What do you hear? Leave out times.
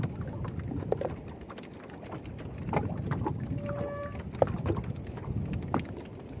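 Water lapping against the hull of a small wooden fishing boat.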